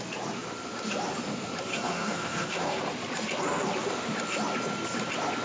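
Esko MultiCUT CNC router table cutting coroplast sign sheet: a steady mechanical clatter from the moving cutting head, with scattered sharp clicks and a thin high tone that drops out and returns partway through.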